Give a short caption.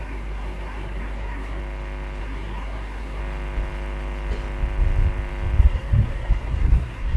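Steady electrical hum from the microphone and sound system, with a stack of steady tones.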